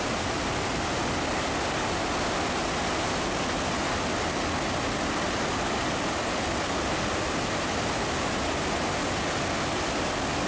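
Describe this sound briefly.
Victoria Falls, the Zambezi River pouring over the gorge at heavy flow: a loud, steady, unbroken rush of water.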